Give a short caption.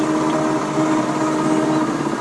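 A distant engine drones steadily, its pitch shifting slightly from moment to moment.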